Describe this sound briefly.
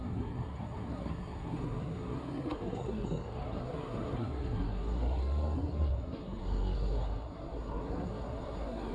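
Street traffic heard from a moving bicycle.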